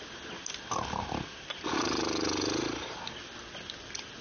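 A person's short falling vocal sounds about a second in, then a drawn-out low groan-like vocal sound lasting about a second around the middle.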